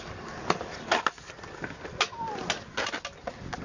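Stunt scooter wheels rolling over concrete, broken by several sharp knocks and clatters as the rider falls and the scooter hits the ground.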